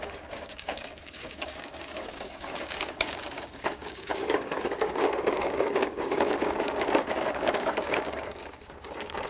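Toddler's plastic wheeled push toy rattling and clicking rapidly as it is pushed over the ground, loudest through the middle.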